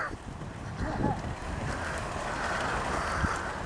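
Outdoor rumble and wind on a moving handheld camera's microphone while walking over wet tarmac, with a hiss that swells in the second half and a short faint voice about a second in.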